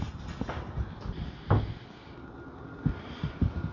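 A few soft, scattered knocks and clicks over low room noise.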